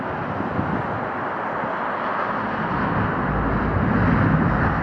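Boeing 777-200ER's twin jet engines heard across the airfield as the airliner rolls out on the runway after landing. The steady engine noise is joined by a deeper rumble that builds about three seconds in.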